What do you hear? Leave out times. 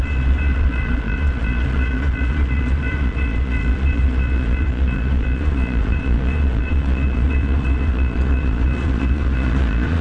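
Diesel freight locomotives, a GE B39-8E and an EMD GP38, rumbling as they approach.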